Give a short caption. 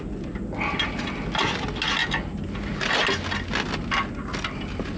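Irregular clicks, taps and scrapes of gloved hands working a flexible conduit electrical whip and its connector into a service disconnect box, with a few sharper knocks among them.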